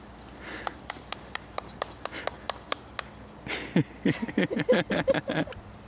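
A run of light, evenly spaced clicks, about four to five a second, for a couple of seconds, then a person laughing in quick, falling bursts from about three and a half seconds in.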